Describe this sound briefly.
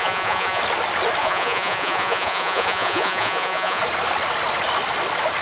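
Babbling brook: shallow water running over rocks, a steady, even rush with no breaks.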